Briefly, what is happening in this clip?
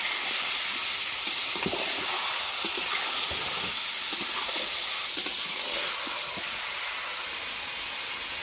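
Chicken pieces frying in hot mustard oil in a metal kadhai: a steady loud sizzle, with a few knocks and scrapes of the spatula in the pan.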